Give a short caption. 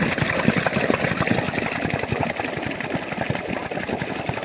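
Water pouring and splashing onto a small homemade wooden water wheel as it spins, its paddles slapping through the stream in a fast, steady patter.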